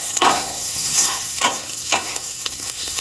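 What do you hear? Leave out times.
Chef's knife chopping turkey bacon on a steel griddle top.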